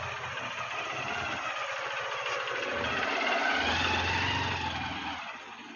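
Motorcycle engine running as the bike is ridden off at low speed. The engine sound drops off briefly about three seconds in, then fades near the end as the bike moves away.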